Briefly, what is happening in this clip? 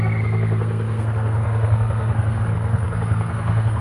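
A motor running steadily: a constant low hum with a fast, even throb.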